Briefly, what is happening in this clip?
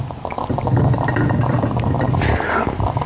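OTTO stovetop espresso maker, still hot and under pressure with the heat off, bubbling and crackling faintly.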